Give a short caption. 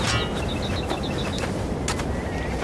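A spade striking and cutting into grassy turf several times at an irregular pace. Birds call in the background: a quick run of short high chirps early on and a couple of gliding calls later.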